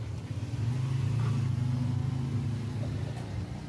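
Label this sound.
engine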